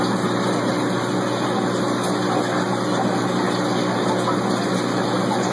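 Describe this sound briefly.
Steady rush of circulating water in a saltwater aquarium, with a low, even pump hum underneath.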